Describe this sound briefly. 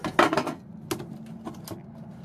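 A VCR being taken apart by hand: a screwdriver turns out the case screws and the cover is worked off. The result is irregular clicks, scrapes and rattles of the casing, with a few sharp single clicks.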